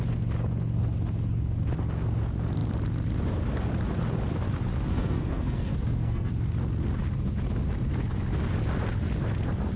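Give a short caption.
Wind buffeting the microphone of a camera on a moving motorcycle, over the motorcycle's engine running at cruising speed.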